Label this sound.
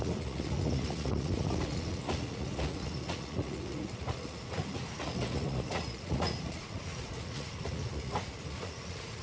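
train wheels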